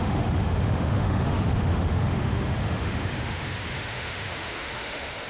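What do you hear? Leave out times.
Ocean surf.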